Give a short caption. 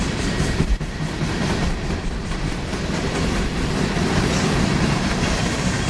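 Empty coal hopper cars rolling past: a steady rumble of steel wheels on rail, with a rapid run of clicks and clanks as the wheels pass over the rail joints.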